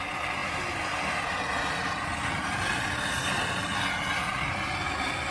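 Brazing torch flame hissing steadily against a copper refrigerant line, heating the filter-drier joint red-hot so the joint can be unsweated and pulled apart.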